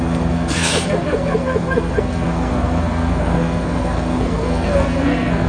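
A city bus's air brakes let out a short hiss about half a second in, over the idling bus's steady low hum.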